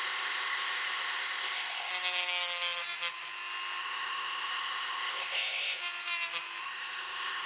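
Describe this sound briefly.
Dremel rotary tool with a cutoff disc running at a steady high whine, with several short grinding bouts as the disc cuts a small notch into the plastic roadbed of an N scale track section.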